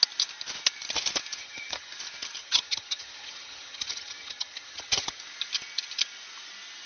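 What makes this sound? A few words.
spray can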